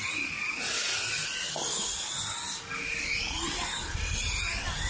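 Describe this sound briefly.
Electric 1:10 scale RC rally cars running the course, their motors whining up and down in pitch as they accelerate and slow through the turns.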